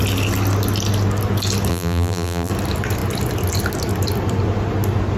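Thin fish curry gravy poured from a plate into a bowl of fish pieces: faint splashing and dripping, with a sharper tick about one and a half seconds in, over a steady low hum.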